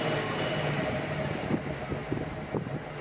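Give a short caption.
The PAZ-32053 bus's engine runs at idle and is revved up and let back down a few times, with the pitch rising and falling.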